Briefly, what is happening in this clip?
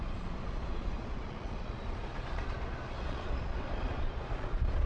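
Union Pacific double-stack container train cars rolling past: a steady, loud low rumble of steel wheels on the rails.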